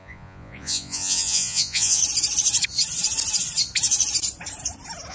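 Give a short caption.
Baby macaque screaming in distress while an adult macaque holds it down.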